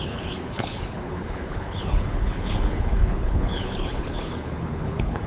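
Small birds chirping: short, hooked calls that repeat every second or two, several in pairs, over a steady low background rumble.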